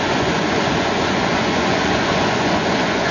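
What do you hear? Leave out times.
Steady rushing of a large waterfall, water pouring and splashing down over rock.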